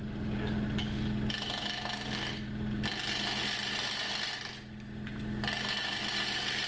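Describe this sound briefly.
Wood lathe motor humming steadily while a hand-held steel turning tool cuts the spinning wooden sphere, taking the bulk of the waste off to bring it round.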